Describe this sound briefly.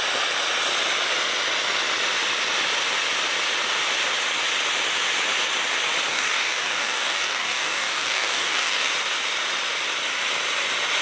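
Homemade rocket motor burning its fuel.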